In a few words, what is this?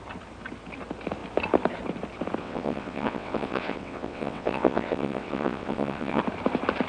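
horse hooves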